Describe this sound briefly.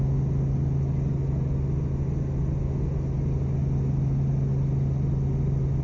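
Helicopter in flight: a loud, steady drone dominated by one strong low hum.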